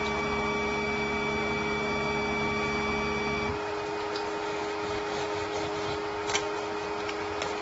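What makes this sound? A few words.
3D printer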